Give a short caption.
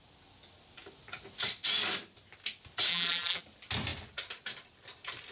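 Clicks, knocks and rattles of cables and metal hardware being handled in a bus's electrical bay.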